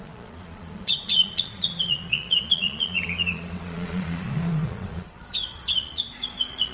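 Cucak wilis (orange-spotted bulbul) singing: two quick phrases of clear whistled notes, each stepping down in pitch. The first phrase starts about a second in, the second about five and a half seconds in. A low rumble underneath stops about halfway through.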